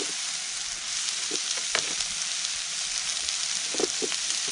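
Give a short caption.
Sliced onions sizzling steadily in oil in a frying pan over a small wood-fired stove. A scatter of short, light knocks and clacks runs through it as the wooden base under the stove is shifted to level the unsteady pan.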